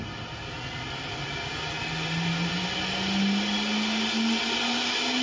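CNC router spindle motor, driven by a newly replaced VFD, spinning up: its whine climbs steadily in pitch and grows louder as the drive ramps the spindle toward its set RPM.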